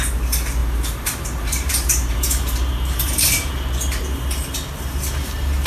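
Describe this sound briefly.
Handling noise: scattered light clicks and rustles over a low steady hum.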